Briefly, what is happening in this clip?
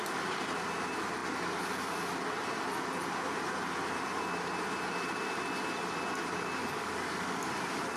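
Steady din of fire engines running at a fire scene, with indistinct voices in the background.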